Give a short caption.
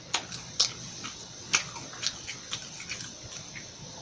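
A person chewing a mouthful of crunchy, flaky Pillsbury Toaster Strudel pastry with cream cheese and strawberry filling: faint, irregular crunches and wet mouth clicks.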